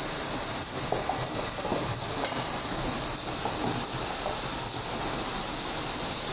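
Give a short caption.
A PM818A film overwrapping machine running: a steady, high-pitched hiss throughout.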